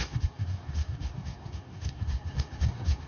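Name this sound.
cheese grater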